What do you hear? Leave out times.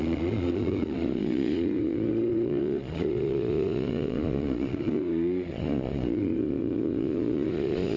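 Yamaha Blaster quad's single-cylinder two-stroke engine revving up and down over and over as it is ridden along a dirt trail, with a few short knocks and rattles from the machine over the bumps.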